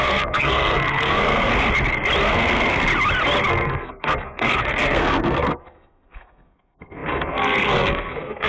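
Electric radio-controlled drift car's motor whining up and down with the throttle, over tyre and road noise, heard close up from a microphone on the car. A little past halfway the sound falls away for about a second, then picks up again.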